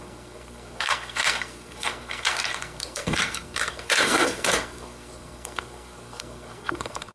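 Sharp clicks and taps of a mini screwdriver and loose screws against a laptop's plastic case as its keyboard screws are removed from the underside. There are about a dozen, bunched between a half and four and a half seconds in.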